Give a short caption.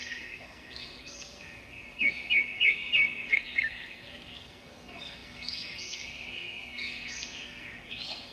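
House sparrows chirping.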